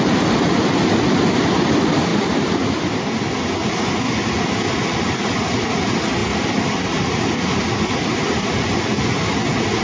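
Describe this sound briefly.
Victoria Falls.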